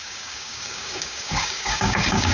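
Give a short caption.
Wooden spatula stirring and scraping frying onions and tomato paste around a nonstick frying pan, with a light sizzle under the strokes.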